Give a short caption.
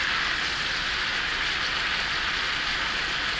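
Ribeye steak sizzling steadily in butter and olive oil in a hot pan.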